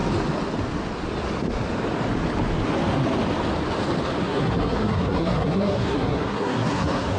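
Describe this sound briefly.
Sea surging and breaking against rocks below, mixed with wind buffeting the microphone.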